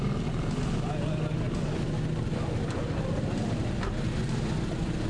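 Busy street noise with a motor vehicle engine running and crowd voices in the background.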